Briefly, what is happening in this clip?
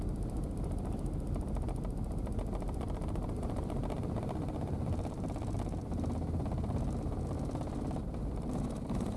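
Car engine and tyre noise as the car creeps up a steel ramp into a ferry's car deck.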